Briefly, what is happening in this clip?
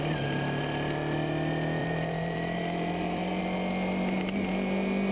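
Kawasaki Ninja 250R's parallel-twin engine running under way.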